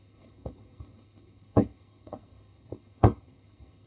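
Cardboard box of a Nerf blaster being handled and pulled at while being forced open: about half a dozen sharp knocks and taps, the two loudest just under two seconds and just over three seconds in.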